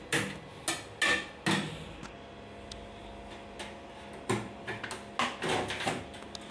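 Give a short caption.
Screwdriver and the microwave's sheet-metal outer cover clicking and knocking as the cover screws are taken out: a string of sharp separate clicks and clanks.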